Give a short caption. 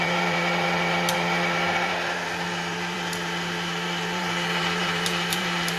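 Presto electric hot air popcorn popper running, its fan and heater giving a steady hum and hiss like a hair dryer.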